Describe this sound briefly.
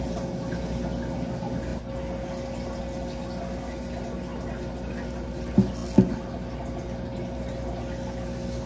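Water running steadily into a stainless steel shampoo basin.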